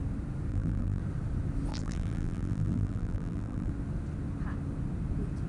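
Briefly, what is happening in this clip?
Yamaha outboard motor on a small fishing boat running steadily at low speed, a low rumble with a steady hum, with a few light knocks scattered through.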